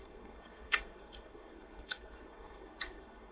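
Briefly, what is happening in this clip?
Close-miked eating sounds.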